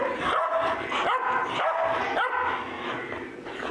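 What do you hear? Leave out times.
Dogs barking and yipping at play, in runs of rapid barks with short lulls between.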